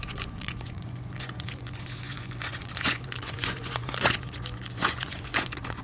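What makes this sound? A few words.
foil wrapper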